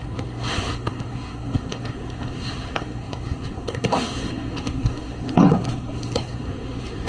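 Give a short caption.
Hands handling and opening a plastic DVD case: scattered clicks and rustles, with a few sharper snaps.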